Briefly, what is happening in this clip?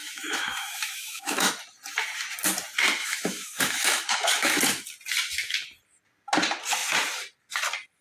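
Irregular rustling and crinkling of a paper sheet, mixed with light clicks and knocks of plastic printer panels being handled, in uneven bursts with short pauses.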